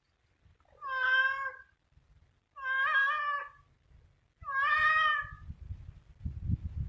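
Tabby cat meowing three times, each a drawn-out call of about a second, with a low rumbling noise under the last call and after it.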